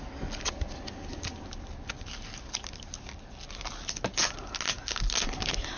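Trading cards and foil pack wrappers being handled: scattered paper-and-foil clicks and rustles that grow busier in the second half.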